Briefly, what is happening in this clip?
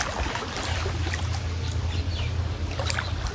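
Floodwater sloshing and splashing irregularly as someone wades through it.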